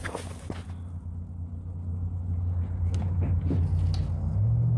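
A machine's steady low hum with a few light knocks; the hum grows louder and steps up a little in pitch about four and a half seconds in.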